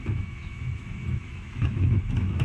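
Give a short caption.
Dennis Elite 6 refuse lorry running at the kerb while its Terberg OmniDE rear bin lift works, with a steady hydraulic whine. Plastic wheelie bins clank and thump as they are lifted, tipped and shaken empty, the loudest knocks coming in clusters several times.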